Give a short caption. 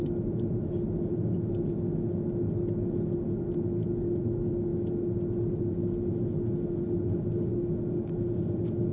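Cabin noise inside an Airbus A330-200 taxiing: a steady engine hum with one constant tone running through it, and a few faint clicks and rattles.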